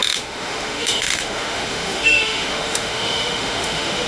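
Metal ratchet handle and extension bar of a socket set being handled and fitted together: a few sharp metallic clicks, one just after the start, two about a second in and one near the end.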